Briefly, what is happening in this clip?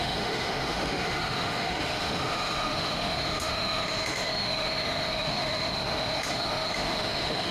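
Vintage Armstrong gas furnace running steadily, its draft-inducer motor and burner giving a constant whirring noise with a high whine on top.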